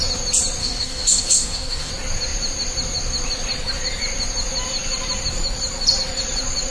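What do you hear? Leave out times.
Forest insects trilling.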